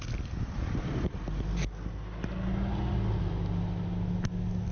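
A motor vehicle engine running close by. It settles into a steady low hum about two seconds in, with a few light clicks over it.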